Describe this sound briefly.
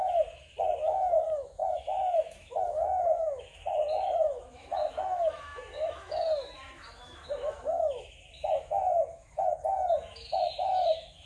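Spotted doves cooing over and over, phrase after phrase of low, rhythmic coos with only short pauses, with fainter high chirping from other birds over them.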